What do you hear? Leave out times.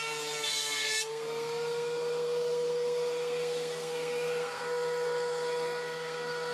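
Benchtop thickness planer running with a steady motor hum.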